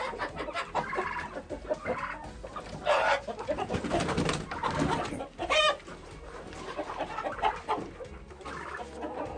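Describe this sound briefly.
Chickens clucking and squawking in alarm as roosters are caught by hand in a crowded coop.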